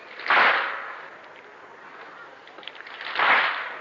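A crowd of mourners striking together twice, about three seconds apart, each stroke a short smeared slap rather than one sharp crack: the collective chest-beating (latm) that keeps time in a Husseini latmiya.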